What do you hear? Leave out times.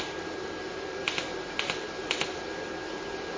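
Andeli inverter TIG welder in its pulsed 'cold' spot-weld mode, firing the arc in short pulses on thin stainless exhaust tubing.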